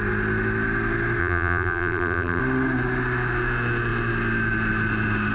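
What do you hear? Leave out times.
Small race motorcycle's engine heard onboard, revs dipping and climbing again several times through corners.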